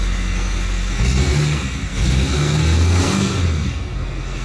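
2015 Ford F-250's 6.7 Power Stroke V8 turbo-diesel running with its diesel particulate filter and catalytic converter removed, in reduced-power limp mode. The engine sound grows louder and more uneven from about a second in until near the end.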